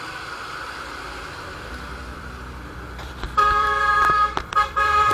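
Motorcycle riding along a road with steady engine and wind noise; about three seconds in, a loud vehicle horn sounds for about two seconds, broken twice into short blasts, and cuts off suddenly.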